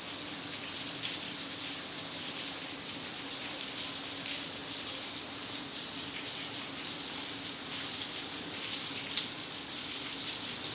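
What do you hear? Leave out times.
Heavy rain pouring onto a flooded courtyard: a steady, dense hiss of drops splashing into standing water.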